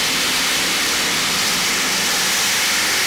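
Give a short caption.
Multi-engine modified pulling tractor running flat out under load, a loud, dense, steady engine noise.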